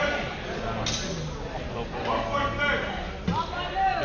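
Voices of people talking in a large, echoing hall, with a sharp, brief sound about a second in and a short knock near the end.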